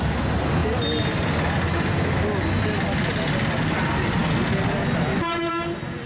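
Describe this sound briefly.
Busy street noise: traffic running, with vehicle horns tooting now and then, over a crowd's chatter.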